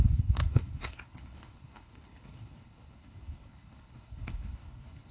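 Close handling noise from a fisherman's hands working his hook and line: a low rustle at the start, then a quick run of small sharp clicks about half a second in and a few more near the end.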